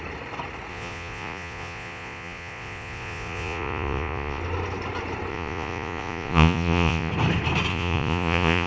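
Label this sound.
bulldozer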